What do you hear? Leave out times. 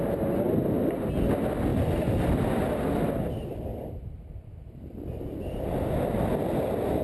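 Wind buffeting an action camera's microphone in flight under a tandem paraglider: a loud, rough rush of air.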